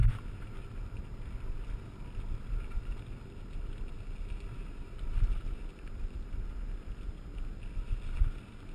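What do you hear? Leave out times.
Mountain bike riding fast down rocky dirt singletrack, picked up by a GoPro Hero2's microphone: a steady low rumble of the tyres with wind buffeting the mic, and scattered rattles as the bike hits rocks.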